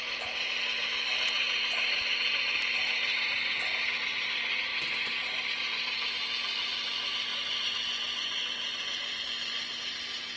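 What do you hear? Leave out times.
Model railroad diesel locomotive and its freight cars rolling past on the track: a continuous motor whir and wheel rumble over a steady low hum.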